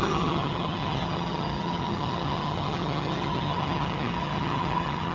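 Electric winch running with a steady whine as it lets a heavy vintage fire truck down a car-hauler trailer ramp, over a low mechanical rumble.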